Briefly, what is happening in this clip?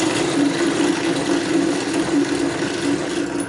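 Benchtop drill press running and drilling into wood.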